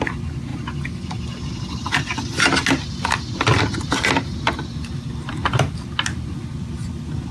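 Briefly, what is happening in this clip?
Irregular clicks, taps and rattles of wires and plastic connectors being handled and fed through the metal centre tube of a hoverboard's frame, coming in small clusters.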